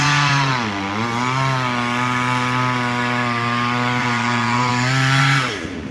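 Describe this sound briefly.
Chainsaw running at high revs through a cut.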